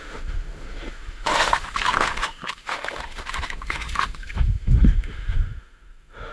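Feet splashing and sloshing through shallow muddy water, a run of splashes from about one and a half seconds in, followed by a few heavier low thuds around the five-second mark.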